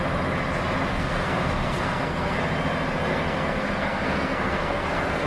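A Volvo B10M Mk 2 city bus on the move, heard from inside its cabin. Its mid-mounted 9.6-litre six-cylinder turbo diesel runs with a steady drone, mixed with road noise.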